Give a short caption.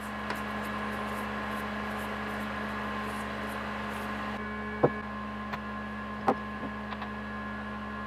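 CNC milling machine running.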